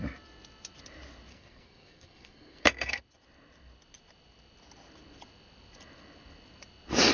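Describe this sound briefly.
Scattered clicks, taps and rustles of a bare motor armature and stiff insulating paper being handled.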